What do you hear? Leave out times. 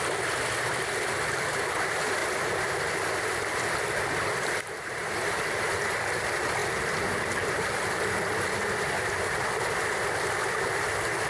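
Muddy floodwater rushing down a street after torrential rain, a steady, loud rush of fast, churning water.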